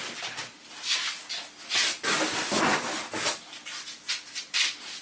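Paperback cookbooks being handled: a string of paper rustles and slides, with one sharp thump just before two and a half seconds in.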